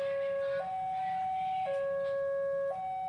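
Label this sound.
level crossing alarm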